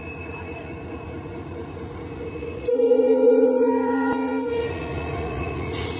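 Indian Railways diesel locomotive running with a steady engine rumble. About two and a half seconds in, its horn sounds loudly for about two seconds.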